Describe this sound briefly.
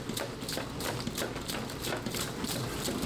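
Commercial stand mixer running, its dough hook kneading a stiff waffle dough studded with pearl sugar: a steady motor hum under constant rapid, irregular clicking and knocking.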